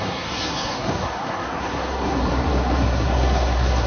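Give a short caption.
Road traffic with heavy trucks.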